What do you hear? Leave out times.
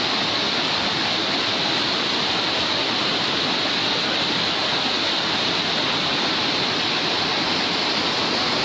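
Whitewater rapids of the Niagara River rushing, a loud, steady hiss of churning water that never lets up.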